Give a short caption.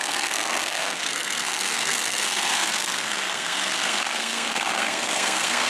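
Several demolition derby cars running at once, their engines revving up and down over a steady loud roar.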